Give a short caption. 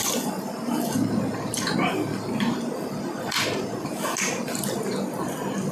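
Close-miked eating.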